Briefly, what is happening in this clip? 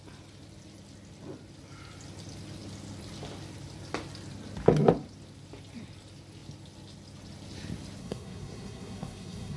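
Floured pollock pieces and onions and peppers frying in two pans, a low steady sizzle.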